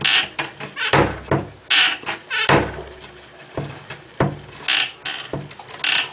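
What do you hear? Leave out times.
Hamster's claws scratching and scrabbling at the bottom of a wooden closet door, in short irregular scrapes and taps.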